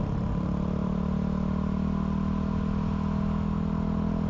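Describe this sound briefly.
Yamaha WR250 supermoto's single-cylinder four-stroke engine under way. It holds a steady note.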